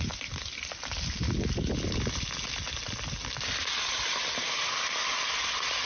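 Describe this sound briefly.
Slices of meat sizzling in a hot wok over a wood fire, with a metal spatula now and then scraping and turning them in the pan.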